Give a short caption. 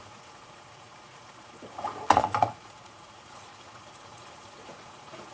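Wooden spoon stirring and scraping a thick curry sauce around a metal frying pan in a few separate strokes, over the steady sizzle of the sauce simmering in the pan.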